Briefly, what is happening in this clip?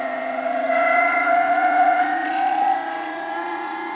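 Bale wagon's lift mechanism whining steadily as its arms raise a round bale.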